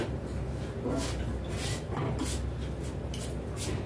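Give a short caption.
Green Indian ringneck parakeet moving about in its wire cage.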